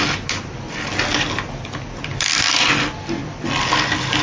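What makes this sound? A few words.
toy car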